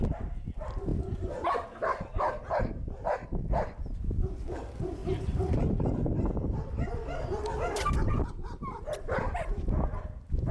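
Dogs barking, with a quick run of short barks about one and a half seconds in and more barking near the end.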